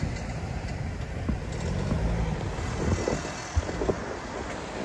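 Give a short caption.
Road vehicle noise.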